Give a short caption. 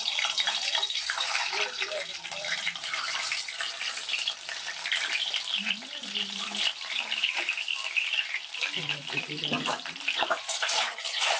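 Peeled boiled eggs frying in hot oil in an iron kadhai.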